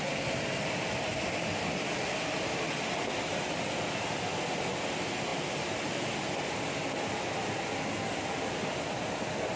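Steady city background noise: a constant hum and rush with a faint steady tone in it, and a few faint ticks.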